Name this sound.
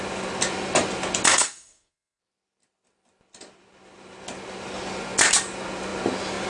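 nail gun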